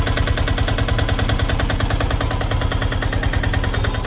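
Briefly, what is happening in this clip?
Piaggio Ape auto-rickshaw's single-cylinder diesel engine running, a rapid, even beat.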